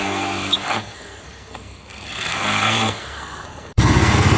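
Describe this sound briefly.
Small handheld electric angle grinder cutting into a scooter's plastic floor panel in four short runs. Its motor whine winds down in the gaps between cuts, and the last run is the longest.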